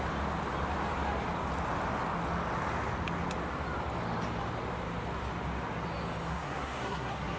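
Steady outdoor background noise: an even hiss over a low rumble, with a couple of faint clicks about three and a half seconds in.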